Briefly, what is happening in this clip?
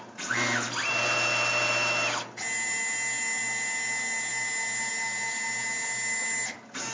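Tormach PCNC 770 mill's stepper-driven axes whining as the table moves through an automatic probing cycle that finds the centre of the box. The pitch shifts from one move to the next, and the sound cuts out briefly many times as the axes stop and reverse.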